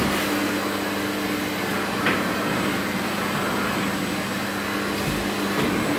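Vacuum cleaner running with a steady hum, with a short knock about two seconds in and a bump near the end as the wand is moved.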